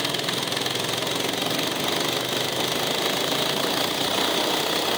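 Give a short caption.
Small mini bike engine, about 80 cc, running under way as the bike is ridden, its pitch rising and falling a little with the throttle.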